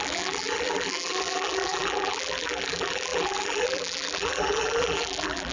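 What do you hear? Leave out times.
Several small nitro engines on 1/8-scale off-road RC cars, overlapping, each buzzing up and down in pitch over and over as the cars accelerate and lift off around the track.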